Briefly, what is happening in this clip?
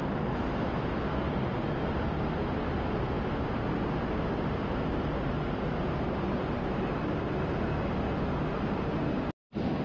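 Rail vehicle running on its tracks, a loud steady running noise.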